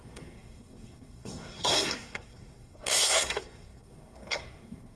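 A ratchet wrench working a motorcycle's rear axle adjuster nut in two short bursts of ratcheting, the second louder, followed by a single sharp click near the end. The nut is being turned to take up slack in the drive chain.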